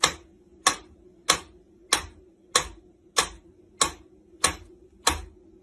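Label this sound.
metronome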